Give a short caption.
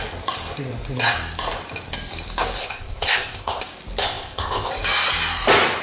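A spatula scraping and tapping quickly against a non-stick wok as tamarind rice with peanuts is stirred over the flame, with light sizzling.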